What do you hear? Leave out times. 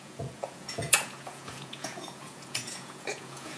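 A baby eating with his fingers from a high-chair tray.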